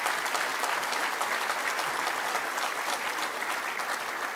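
Audience applauding, a steady clapping that begins to taper off at the end.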